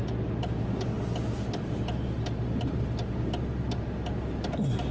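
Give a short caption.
Car engine running at low speed, heard from inside the cabin, with a regular light ticking from the turn-signal indicator.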